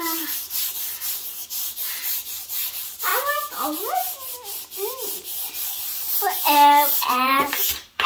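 Chalk scribbling on a wooden easel chalkboard, a scratchy rubbing in quick back-and-forth strokes, about three a second. A toddler vocalizes wordlessly in the middle, with a louder short vocal sound near the end.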